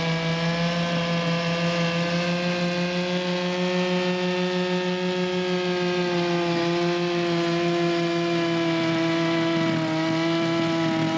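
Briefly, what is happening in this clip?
Echo SRM-266T string trimmer's small two-stroke engine running on its new carburettor, held steadily at high speed.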